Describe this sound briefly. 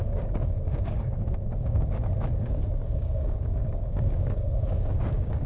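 Wind buffeting the microphone of a bicycle-mounted camera while riding at speed: a steady, loud low rumble, with a constant hum and scattered small knocks from the bike running over the road.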